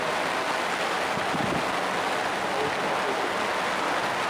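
Heavy rain from a downpour, a steady hiss.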